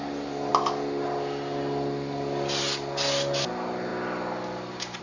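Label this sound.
aerosol can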